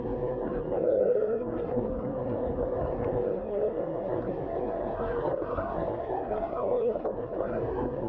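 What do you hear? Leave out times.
Loud, steady wind rushing and buffeting over an action camera's microphone in paragliding flight, with a few brief wavering whistles.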